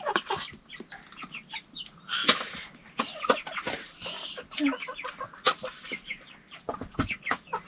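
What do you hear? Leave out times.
Domestic chickens clucking, with many short clicks and knocks scattered throughout.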